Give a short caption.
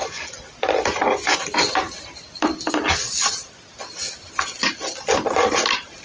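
Hand-sewing an alice band onto a stiff moulded mesh fascinator base: irregular scratchy rustles and scrapes as the base and band are handled and thread is drawn through.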